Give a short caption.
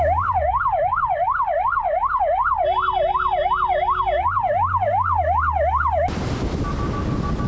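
Police motorcycle siren sounding a fast yelp.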